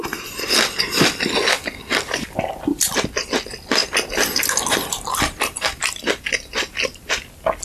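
Close-miked chewing, with a dense run of quick wet mouth smacks and clicks.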